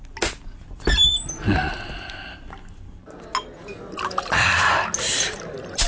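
Glassware clinking a couple of times, then liquid poured into a glass for about a second, some four and a half seconds in.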